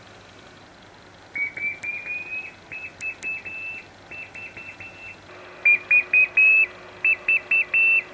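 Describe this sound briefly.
Morse code keyed on a one-transistor crystal-controlled CW transmitter, heard on a receiver as a high beeping tone in dots and dashes. The early elements slide slightly upward in pitch, a chirp.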